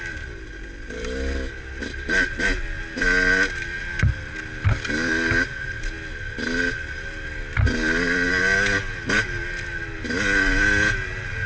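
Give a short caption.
Dirt bike engine revving up and down as the bike is ridden over a rough trail.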